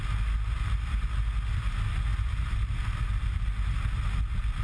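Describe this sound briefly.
Beechcraft BE33 Debonair heard from a camera under the wing: a loud airflow rush over the engine's drone on the landing approach.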